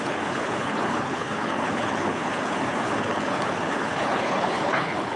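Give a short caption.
Steady street traffic noise.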